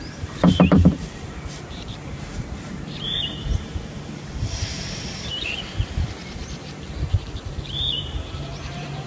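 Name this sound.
bird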